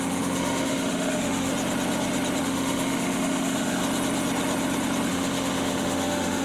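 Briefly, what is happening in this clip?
Light helicopter running on its pad before take-off, a steady engine-and-rotor drone.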